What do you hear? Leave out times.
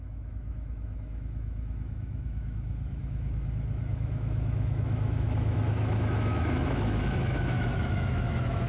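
BNSF diesel freight locomotives passing close by.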